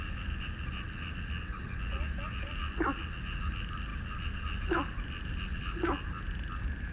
桃米紙教堂, 桃米里桃米巷 - Frogs chirping
Frogs chirping, Traffic Sound
Nantou County, Puli Township, 桃米巷52-12號